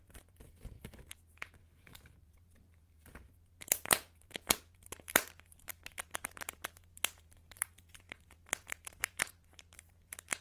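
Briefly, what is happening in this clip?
Kinder Joy eggs' foil-plastic wrappers crinkling and tearing as fingers handle and peel them, with scattered sharp clicks and crackles.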